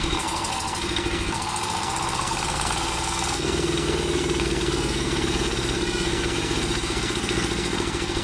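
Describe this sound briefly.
Chief 25 hp LD-model single-cylinder diesel engine running.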